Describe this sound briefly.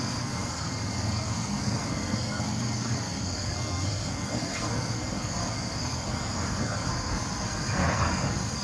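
Insects chirring steadily in a high, even drone over a faint low hum of distant traffic or machinery.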